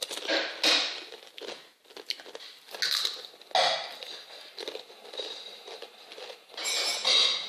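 Crisp potato chips being crunched and chewed close to the microphone: a handful of loud, irregular crunches with quieter chewing between them.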